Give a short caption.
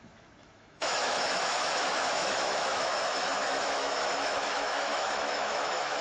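Light aircraft's propeller engine heard from inside the cabin.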